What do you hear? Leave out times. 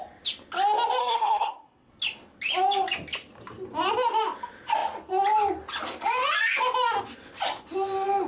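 A baby laughing in many short, high-pitched bursts, with water sloshing in the bathtub.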